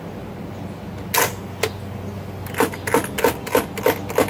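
Keys of an early-1920s Marchant EA mechanical calculator being pressed by hand: one loud clack about one and a half seconds in, a lighter click, then a quick, even run of key clicks, about three a second.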